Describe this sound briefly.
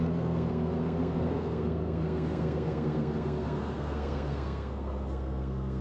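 Caterpillar 3406B diesel engine of a Peterbilt 362 cabover truck running under way at road speed, a steady low engine drone.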